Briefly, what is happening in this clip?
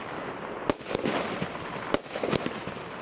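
A 20-shot, 25 mm consumer firework battery (cake) firing shot after shot.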